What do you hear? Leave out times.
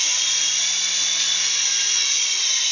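Toy remote-control helicopter in flight, its small electric motors and rotors giving a steady high-pitched whine whose pitch wavers slightly as it is steered.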